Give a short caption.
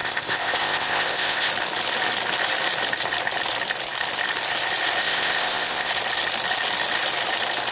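Plastic airsoft BBs pouring from a plastic jar through a paper-cup funnel into a fabric pouch: a dense, steady rattle of thousands of small pellets.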